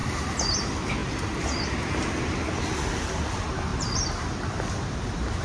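Steady low rumble of city traffic, with a small bird chirping now and then: four short, high calls spread across the stretch.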